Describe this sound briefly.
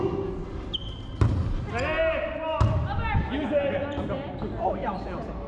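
A volleyball being served and hit back and forth in a rally.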